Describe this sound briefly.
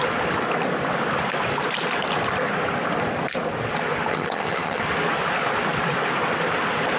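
Steady outdoor noise of wind and water at a pond's edge.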